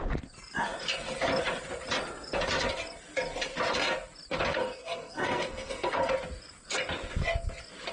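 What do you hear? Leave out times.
Irregular knocks, clanks and scrapes of someone climbing an aluminium extension ladder onto a corrugated steel roof while carrying a copper weathervane.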